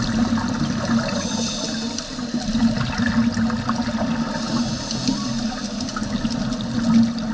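Underwater ambience recorded with the camera below the surface: a steady, muffled wash of water with faint scattered crackling clicks.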